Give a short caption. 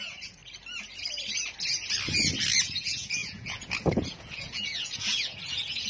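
Sun conures squawking.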